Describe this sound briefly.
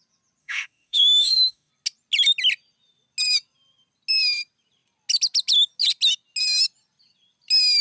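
Oriental magpie-robin (kacer) singing loudly in rapid runs of clear whistled and chattering phrases.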